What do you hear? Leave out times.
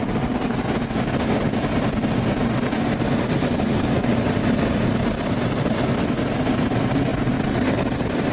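Car driving at speed, heard from inside the cabin: a steady rumble of road, engine and wind noise.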